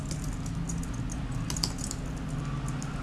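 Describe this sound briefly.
Computer keyboard typing: a quick, uneven run of quiet keystrokes, with a faint steady low hum beneath.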